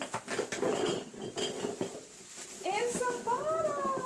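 Hands rummaging in a cardboard box of plastic baby bottles, with a quick run of clicks and clinks as bottles knock against each other and the box. A voice comes in near the end.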